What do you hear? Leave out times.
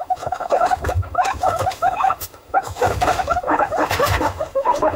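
Guinea pigs moving and nosing about in wood-shaving and hay bedding: faint rustling made of many quick soft ticks.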